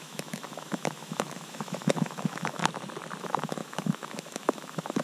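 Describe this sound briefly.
Rain falling: many individual drops ticking sharply and irregularly over a soft, steady hiss.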